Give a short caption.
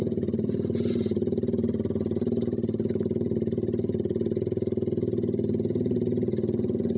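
Carburetted Suzuki Satria FU single-cylinder engine running through a Kau Mahachai racing exhaust at a steady low speed. The note stays even, with no revving.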